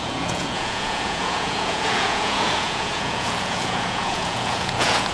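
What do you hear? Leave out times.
Hands mixing crumbly dumpling filling in a plastic basin, a soft rustling over a steady background hum, with a few short knocks.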